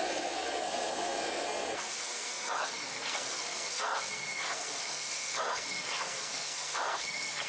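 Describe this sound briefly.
Hot water extraction carpet wand pulled across carpet in strokes: the steady suction hiss of the vacuum drawing water back up, with scattered short clicks.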